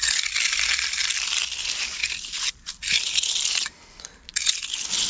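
Steel gauging trowel scraping across the wet surface of a firmed-up concrete slab in gritty back-and-forth strokes, with brief pauses about two and a half and three and a half seconds in. The trowel is taking out tamp marks and working cream up to the surface before the final finish.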